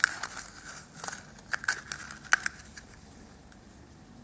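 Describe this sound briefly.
Small plastic surprise capsule being opened and handled by hand.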